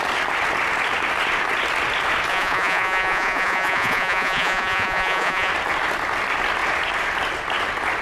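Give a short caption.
The last grand-piano chord dies away.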